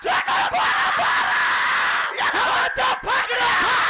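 Large crowd of spectators shouting, yelling and screaming together in celebration, with the loud din breaking off for a moment a few times.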